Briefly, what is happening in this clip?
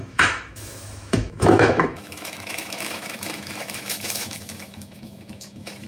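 Loose tea granules poured from a packet into a plastic canister.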